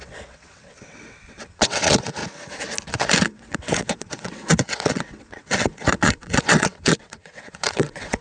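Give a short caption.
Irregular scraping, rubbing and knocking close to the microphone: handling noise as the phone is moved about and propped into place.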